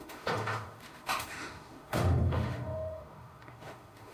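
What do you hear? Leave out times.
Cabinet door knocked about.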